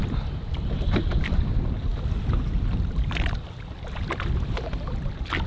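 Wind buffeting the microphone in a steady low rumble on an open boat, with choppy water slapping the boat's side in a few short splashes.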